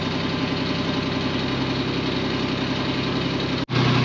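A boat's engine running steadily at slow cruising speed, with an even throb. About three and a half seconds in it breaks off for an instant and comes back louder.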